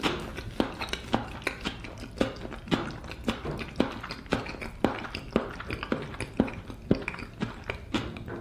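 Close-up chewing of a mouthful of caviar-stuffed egg: a run of wet mouth clicks and smacks, about three a second.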